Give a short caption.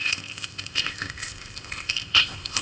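Soft plastic slime bottle crackling and clicking as it is squeezed, with glitter slime pushed out of its neck.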